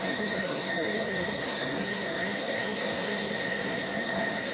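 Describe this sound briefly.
Electric meat band saw running steadily as its blade cuts through blocks of pork: a constant machine whine with no pauses or changes.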